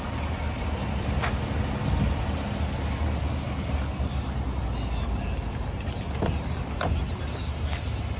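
Chevrolet Silverado pickup idling with a steady low rumble. Near the end come two sharp clicks about half a second apart as the driver's door is unlatched and swung open.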